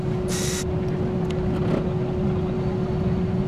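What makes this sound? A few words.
power ratchet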